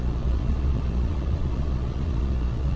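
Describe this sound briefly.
Ram pickup truck idling, a steady low rumble heard from inside its cab.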